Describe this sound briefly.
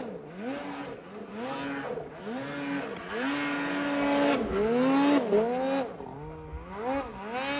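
Two-stroke snowmobile engine running at high revs.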